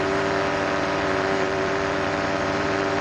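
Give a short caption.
Paramotor's two-stroke engine and propeller running at steady cruise throttle in flight: one constant engine note with many overtones, its pitch holding nearly level.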